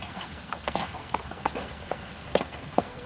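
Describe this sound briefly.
A metal spatula stirring and scraping greens in a metal pan, with repeated scrapes and clicks over a steady sizzle of the cooking food.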